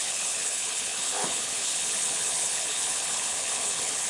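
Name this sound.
steam locomotive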